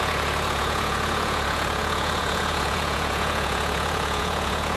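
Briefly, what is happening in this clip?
Swaraj 744 FE tractor's three-cylinder diesel engine running steadily under load while it drives a rotavator tilling hard soil.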